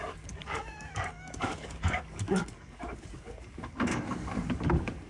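A dog whimpers, with short wavering high notes about half a second in, amid scattered rustling and footsteps.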